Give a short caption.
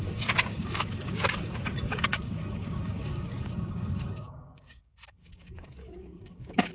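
Welding on a steel square-tube cart frame: a steady electric buzz with crackle in several bursts, separated by knocks and clanks of steel.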